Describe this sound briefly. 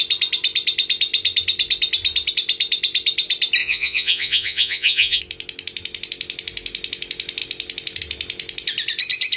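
Lovebird ngekek.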